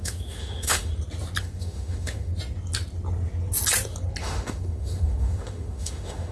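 Close-up eating sounds of rice and dal eaten by hand: fingers squishing and scraping food on a metal plate, and wet clicks from the mouth while chewing. There is a sharp, loud click about four seconds in, all over a steady low hum.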